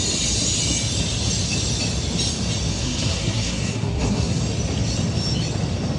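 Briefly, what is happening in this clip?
Freight train cars rolling past, their wheels clicking steadily over the rail joints.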